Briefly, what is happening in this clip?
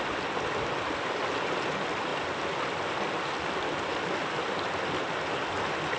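Small stream of water running steadily among rocks.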